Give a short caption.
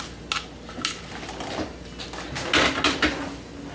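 A spoon tapping and scraping against a dish.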